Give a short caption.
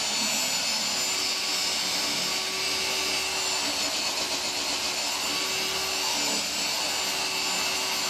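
Electric car polisher running steadily on speed 4, its foam buffing pad spinning against the pad washer's grit guard to clean out polish.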